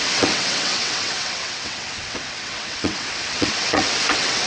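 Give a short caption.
Claw hammer striking the wooden planking of a boat hull: a few scattered blows.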